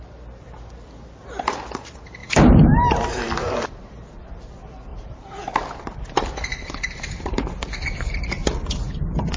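Tennis ball struck by rackets on a hard court: a serve and a short rally, with sharp hits about a second apart and shoe squeaks between them. A loud thump comes about two and a half seconds in, before the point starts.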